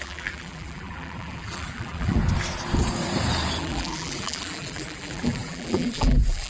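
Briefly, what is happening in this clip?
Handling and movement noises inside a parked car: rumbling and dull thumps.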